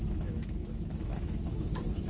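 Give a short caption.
Airliner cabin noise while taxiing: a steady low rumble of the jets at idle and the wheels rolling on the taxiway, heard from inside the cabin, with a few faint clicks.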